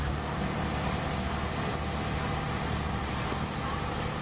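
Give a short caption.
Engine of a Bangkok river express boat running with a steady low drone under the rush of water and wind.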